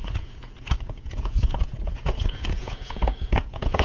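Contents of a trading card theme deck box being handled close to the microphone: irregular knocks, taps and rustles, some with a dull low thud.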